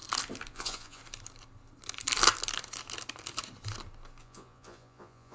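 Crinkly foil wrapper of a Panini Prizm football card pack being torn open, with the loudest tear about two seconds in, then softer rustling as the cards are slid out of the wrapper, dying away near the end.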